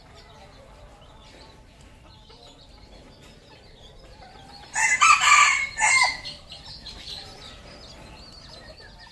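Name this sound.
rooster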